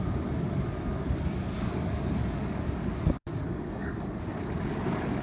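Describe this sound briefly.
Ocean surf breaking and washing in steadily, with wind buffeting the microphone.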